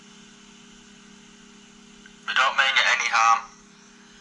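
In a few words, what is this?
hum and voice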